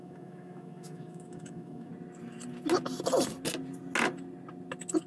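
Four or five sharp knocks and clicks from a hot glue gun and a dome-shaped display-stand base being handled on a work mat, most of them in the back half, the loudest near the middle. Under them a steady low hum stops abruptly near the end.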